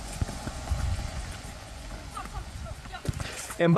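Light knocks of running feet and ball touches on a wet plastic tile futsal court, with a man's voice starting near the end.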